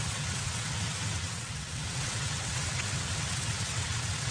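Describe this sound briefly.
Steady rain falling, an even hiss with a low rumble underneath and a few faint drop ticks.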